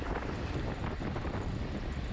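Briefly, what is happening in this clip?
Ute driving along a dirt bush track: a steady rumble of engine and tyres on the gravel, with wind buffeting the microphone.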